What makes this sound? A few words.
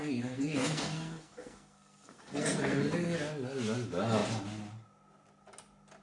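voice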